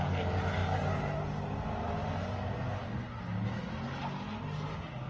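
Two drift cars sliding in tandem at full throttle, their engines revving hard with the pitch stepping up and down as the drivers work the throttle, over the hiss and screech of tyres spinning in smoke.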